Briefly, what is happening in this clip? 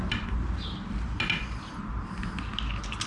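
Cloth rubbing over the metal drive-shaft parts of a DW 5000 double bass pedal as they are cleaned, with small metallic clicks and ticks as the parts are handled and turned.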